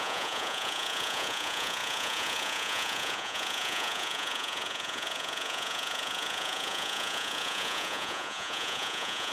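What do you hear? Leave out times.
Go-kart engine heard from the driver's seat while racing, running continuously, its pitch rising and falling with the throttle through the corners, over a steady rushing noise.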